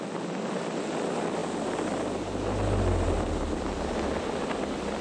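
Rushing wind of a skydiving freefall buffeting the camera's microphone, a loud even rush that swells into a deeper rumble midway, with a sharper hiss joining near the end.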